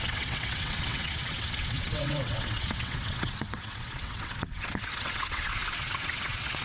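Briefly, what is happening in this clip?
Milkfish steaks frying in a pan of hot oil.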